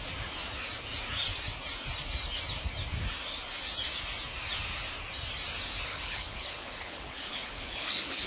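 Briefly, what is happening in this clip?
A huge flock of rose-ringed parakeets calling all at once: a dense, unbroken chorus of high-pitched squawks.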